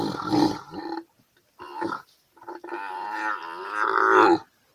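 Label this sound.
camel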